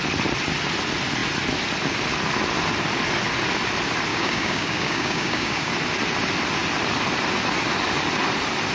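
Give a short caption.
Heavy rain falling in a steady downpour, an even hiss with no thunder or sudden sounds.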